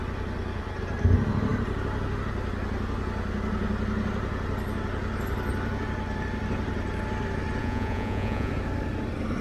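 Motorcycle engine running steadily at low revs, with a brief louder blip of throttle about one and a half seconds in.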